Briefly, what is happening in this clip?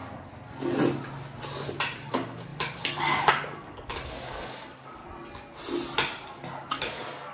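Two people eating spicy Korean instant noodles: wet slurps and chewing, with sniffs and hard breaths, and a few light clicks of chopsticks against plates.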